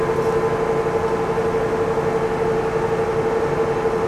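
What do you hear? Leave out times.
Metal lathe taking a heavy roughing cut on a 10-inch bar of 1045 steel: the steady hum and tone of the spindle and cut, with chips coming off the work.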